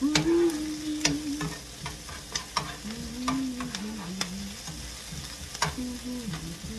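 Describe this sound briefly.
Chopped onions sizzling in hot oil in a frying pan, stirred with a metal utensil that clicks and scrapes against the pan over and over.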